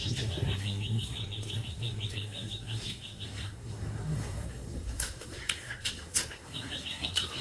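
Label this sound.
bird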